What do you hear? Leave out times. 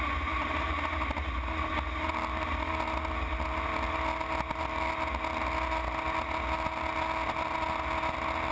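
Race jet boat's engine running flat out at a steady pitch, heard from inside the open cockpit at speed with heavy wind rumble on the microphone.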